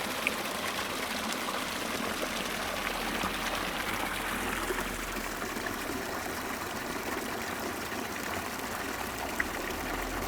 Rians, France - fontaine François
Cette fontaine servait aussi à abreuver les moutons. L'eau y coule avec force
This fountain was also used to water the sheep. Water flows with force